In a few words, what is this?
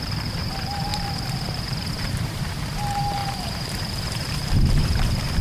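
hooting call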